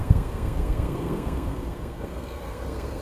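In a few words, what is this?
bird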